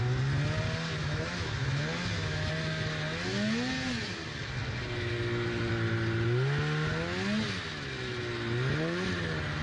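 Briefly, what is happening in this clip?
2004 Polaris RMK 800 snowmobile's two-stroke twin engine running hard through snow, its pitch rising and falling with the throttle.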